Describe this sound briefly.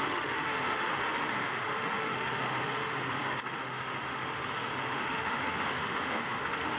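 Peterbilt semi truck's diesel engine running as the tractor-trailer drives slowly past.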